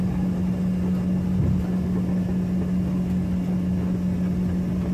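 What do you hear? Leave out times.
Cabin noise of an Embraer ERJ-145 taxiing, heard from a seat over the wing: its rear-mounted Rolls-Royce AE 3007 turbofans running at taxi power with a steady low hum over a rumble.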